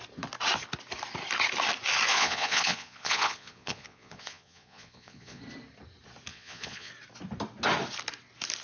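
Cardboard trading-card blaster box being torn open and its foil-wrapped packs pulled out and set down on a table: bursts of tearing and rustling with scattered light knocks, quieter in the middle.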